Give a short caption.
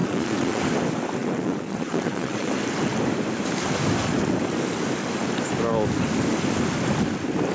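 Choppy river waves lapping, with wind buffeting the microphone in a steady noise.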